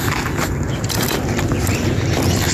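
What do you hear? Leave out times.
Pebbles shifting and a metal chain clinking on stones as a chained puppy moves about, with scattered sharp clicks.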